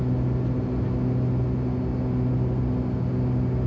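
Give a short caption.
Jet airliner cabin noise at a window seat beside the engine: a steady drone of turbofan and rushing air with a strong low hum, as the plane climbs at about 700 km/h.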